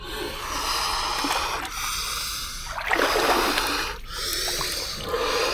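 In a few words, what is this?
breathing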